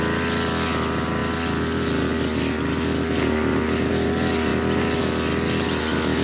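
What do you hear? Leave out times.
Backpack brush cutter's small petrol engine running steadily at high speed while cutting grass and weeds, its pitch wavering slightly as the load changes.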